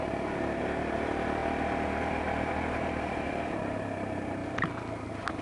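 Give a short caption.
Kawasaki KLX140G dirt bike's single-cylinder four-stroke engine running under way on a gravel road, its pitch rising and falling with the throttle.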